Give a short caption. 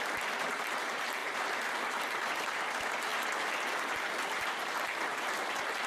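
A large auditorium audience applauding: dense, even clapping that holds at a steady level throughout, the closing applause for a lecture.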